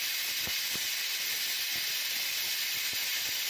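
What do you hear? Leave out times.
Pressure cooker whistle: a loud, steady hiss of steam escaping from the weight valve.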